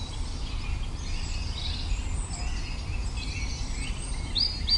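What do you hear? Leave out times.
Several songbirds singing and calling in woodland, many short overlapping chirps and whistled phrases throughout, over a steady low rumble.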